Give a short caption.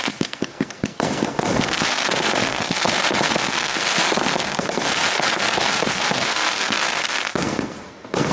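Cosmic Fireworks Ground Shaker 254-shot compound cake firing a barrage.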